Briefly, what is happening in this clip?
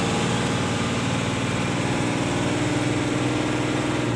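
Truck's diesel engine running, heard from inside the cab.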